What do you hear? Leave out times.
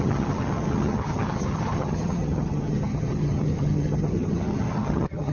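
Motorcycle engine running steadily while riding, heard from the rider's own bike, with wind rushing over the microphone.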